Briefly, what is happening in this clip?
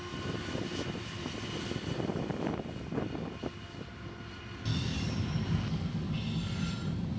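BNSF freight trains rolling by.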